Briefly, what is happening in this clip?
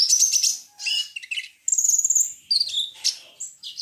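Sunbird (kolibri ninja) singing: rapid strings of high, thin chirps and twittering trills, coming in bursts with short pauses between them.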